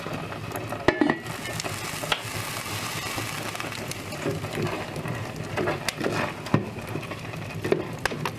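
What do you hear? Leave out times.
Hearth wood fire crackling under cast-iron and copper cooking pots, with a steady sizzling hiss as water goes into the hot pot and small metallic clinks of pot and handle.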